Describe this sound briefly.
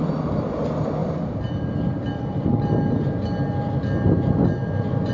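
Diesel locomotives running in a rail yard: a steady engine hum with the noise of rolling rail cars.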